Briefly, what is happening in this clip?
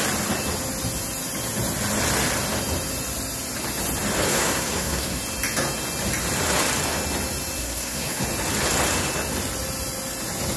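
1965 Bobst 1260E automatic flatbed die cutter running and cutting printed sheets.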